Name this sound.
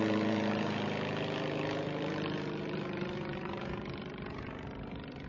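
light aircraft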